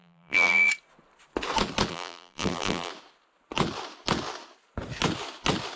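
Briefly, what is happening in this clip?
Pistol fire on a practical-shooting (IPSC) stage: quick pairs and strings of shots, broken by short pauses.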